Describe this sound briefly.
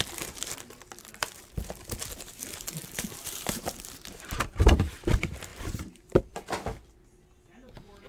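Trading card boxes being unpacked: cardboard tearing and packs crinkling as they are handled, with irregular rips and knocks.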